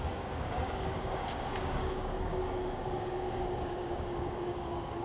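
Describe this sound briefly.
A train running along the tracks.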